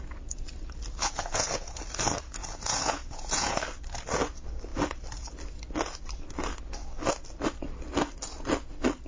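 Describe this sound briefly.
Ice chunks coated in matcha powder being bitten and chewed close to the microphone: a dense, unbroken run of sharp, brittle crunches.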